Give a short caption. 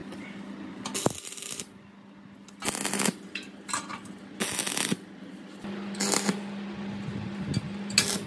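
An angle grinder cuts a steel flat bar.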